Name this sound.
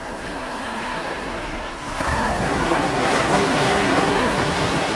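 rushing noise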